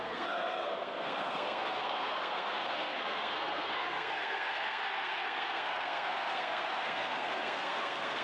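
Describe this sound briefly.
Large football crowd chanting and singing, a steady dense wash of many voices.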